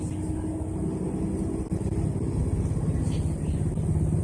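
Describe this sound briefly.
Transit bus engine running, heard from inside the passenger cabin.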